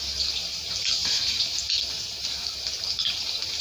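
Close-up eating sounds: wet mouth smacks and clicks while chewing a mouthful of rice and fish curry, a few sharp ones about one and two seconds in and again near the end, over faint room tone.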